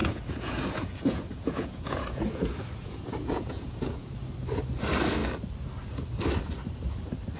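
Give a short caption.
A dog sniffing rapidly and pushing its nose into folded cardboard boxes, with the cardboard flaps scraping and rustling in short, irregular bursts as it works to get at treats inside.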